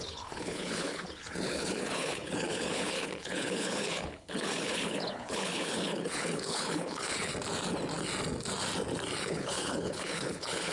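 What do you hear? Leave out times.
Cow being hand-milked into a steel pail, drawing the first milk (colostrum) after calving. Milk squirts hiss into the frothy milk in the pail in a quick, steady rhythm.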